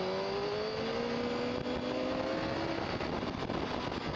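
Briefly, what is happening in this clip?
Honda CBR1000RR Fireblade's inline-four engine heard onboard at speed, its pitch climbing and dropping back at each upshift as it accelerates through the gears, three runs in all, with heavy wind rush in between.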